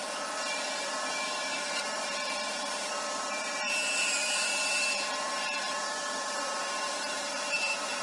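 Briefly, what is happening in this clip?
Wood lathe spinning a sassafras pen blank with a steady whine while a turning tool cuts it down.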